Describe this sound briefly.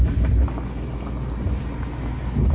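Pot of curry with potato and mango pieces boiling.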